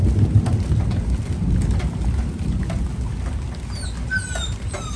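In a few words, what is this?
thunder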